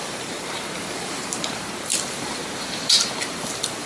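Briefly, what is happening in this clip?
Close-up chewing of a mouthful of lemon ricotta pancake with fresh strawberries.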